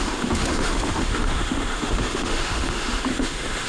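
Ibis Ripmo mountain bike rolling down a chunky trail of loose rocks: tyres crunching over stones, with irregular clattering knocks and clicks from the bike.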